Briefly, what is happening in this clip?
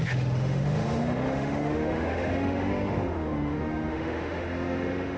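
Mercedes-Benz SL550's 5.5-litre V8 on its stock exhaust accelerating hard.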